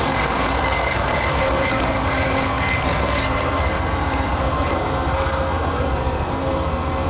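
VIA Rail passenger train rolling into the station: a loud, steady running rumble and rush of noise, with a few constant whining tones held throughout.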